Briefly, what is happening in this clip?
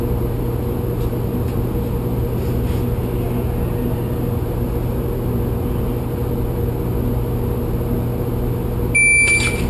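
A shot-timer beep.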